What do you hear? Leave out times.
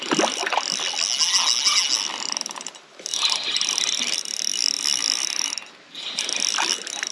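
Spinning reel being cranked to fight a hooked trout, its gears whirring and clicking.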